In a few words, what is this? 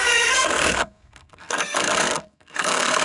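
impact driver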